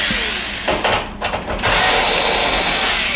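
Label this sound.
drill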